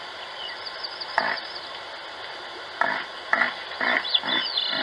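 Red deer giving short, gruff grunts in an irregular series, about seven, most of them bunched in the second half. A bird twitters faintly in the background.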